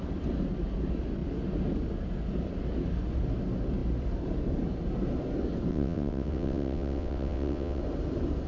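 Jeep driving up an icy, snow-covered trail, a steady low rumble of engine and tyres heard from inside the cabin.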